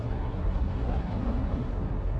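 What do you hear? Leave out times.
Steady rush of wind and water, with a low, buffeting wind rumble on the microphone and waves washing.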